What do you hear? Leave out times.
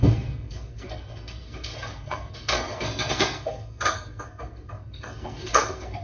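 Off-camera kitchen handling noises: scattered rustles and light knocks over a steady low hum.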